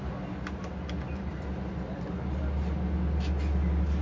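Steady low machine hum that grows louder a little past halfway, with a few light metallic clicks from a socket wrench on the oil-pan drain plug.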